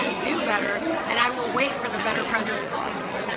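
Speech and crowd chatter in a large, busy hall, several voices talking at once.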